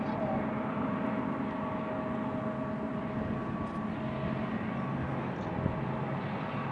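Diesel-electric locomotives of a BNSF intermodal train running as the lead unit comes out of a tunnel mouth: a steady engine drone with a faint low hum.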